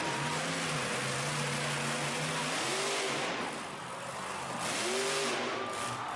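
Monster truck engine revving hard. It surges up in pitch twice, about two and a half seconds in and again about two seconds later, with a brief dip in between.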